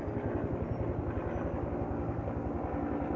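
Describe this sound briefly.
Helicopter in flight nearby: a steady drone of engine and rotor, with a fast rotor pulse underneath.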